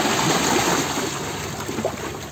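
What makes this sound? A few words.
water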